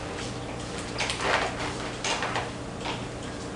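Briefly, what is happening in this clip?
Wet mop swishing across a glazed tile floor in a few separate strokes, over a faint steady hum.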